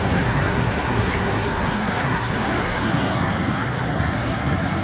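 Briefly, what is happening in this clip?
Steady rushing noise of water and wind on the microphone.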